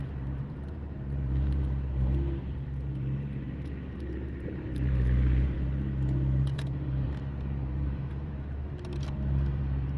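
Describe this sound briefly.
A motor running steadily with a low droning hum that rises and falls in loudness at times, with a few light clicks.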